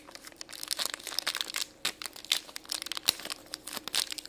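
A crinkly yellow wrapper being unwrapped and crumpled by hand to free a small toy figure: a dense run of irregular crackles and rustles.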